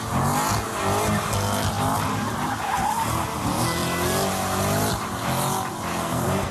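Hennessey H700 supercharged 6.2-litre V8 of a Corvette C8 Stingray revving up and down repeatedly as the car spins donuts, with the rear tyres squealing and skidding.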